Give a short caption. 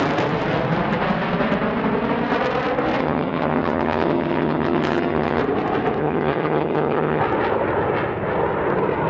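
Two F-15J fighter jets with their Pratt & Whitney F100 turbofans making a high-speed formation pass and pitch-out break.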